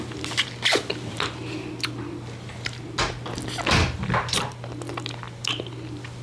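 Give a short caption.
Close chewing and mouth noises of someone eating candy, a series of irregular clicks and smacks. A faint steady low hum runs underneath.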